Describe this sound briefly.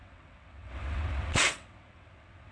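WE M92 Beretta full-metal gas blowback airsoft pistol firing four single shots on green gas.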